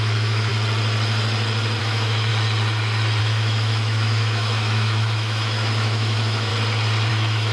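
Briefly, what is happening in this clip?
Makita PO6000C forced-rotation polisher with an orange medium-cut pad working compound into a car's paintwork.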